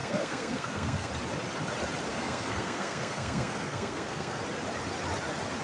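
A fast mountain stream running high and white over rocks: a steady, dense rush of water.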